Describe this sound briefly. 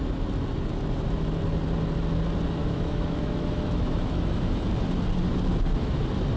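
Škoda Rapid's 1.2 TSI turbocharged four-cylinder petrol engine, heard from inside the cabin under hard driving.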